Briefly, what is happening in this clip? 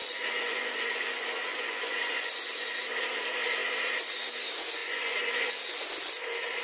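Angle grinder mounted in a sharpening stand switches on and runs with a steady motor whine.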